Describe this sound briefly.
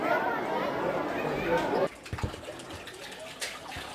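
Many children's voices chattering together.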